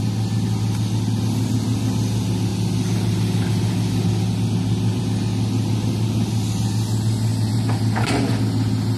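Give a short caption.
Hitachi hydraulic excavator's diesel engine running steadily under load as the machine digs, with a few short sharp knocks.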